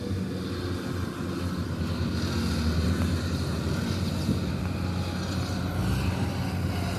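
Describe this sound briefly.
Rice combine harvester's engine running steadily as the machine cuts through standing rice, a low, even drone heard across the field.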